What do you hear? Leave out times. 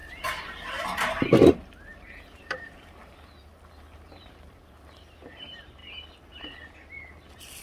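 Stir-fry cooking in a wok.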